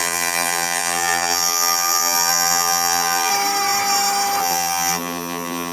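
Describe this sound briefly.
CNC router spindle running with a 1/16-inch two-flute end mill, cutting a small clock escapement pinion into a wooden blank.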